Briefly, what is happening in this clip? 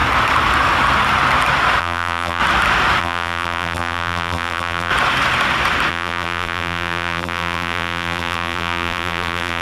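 Model railway trains running on the layout: a steady rushing noise of wheels on the rails.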